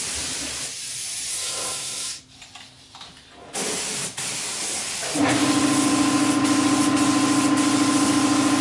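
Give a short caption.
Compressed-air gravity-feed spray gun hissing as primer is sprayed, the air stopping briefly between passes.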